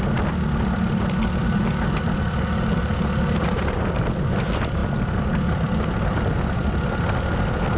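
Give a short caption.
Yamaha Grizzly 700 ATV's single-cylinder engine running steadily under way along a dirt trail.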